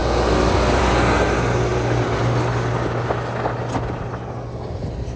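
John Deere 7R 310 tractor's diesel engine running steadily as it pulls a fertilizer spreader away, the sound fading over the last couple of seconds.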